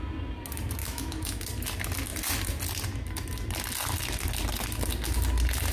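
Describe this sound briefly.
Clear plastic toy wrapper crinkling and crackling as fingers pull at it to open it.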